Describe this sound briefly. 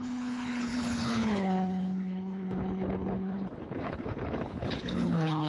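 Ford Fiesta Rally2 rally car at racing revs as it approaches.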